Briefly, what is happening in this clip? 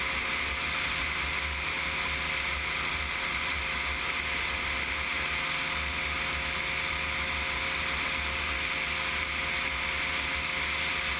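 Cosmos weight-shift microlight trike in level flight, its engine and pusher propeller running steadily at cruise power, with airflow rushing over the wing.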